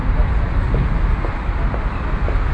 Kongjiang Road, Yangpu District - Walking on the road
Walking on the road, Follow the footsteps, Line through a variety of shops, Traffic Sound, Binaural recording, Zoom H6+ Soundman OKM II